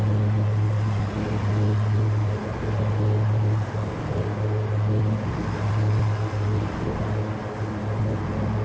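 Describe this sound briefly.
Grasshopper 125V61 zero-turn riding mower running while cutting grass: a steady low engine drone that holds one pitch.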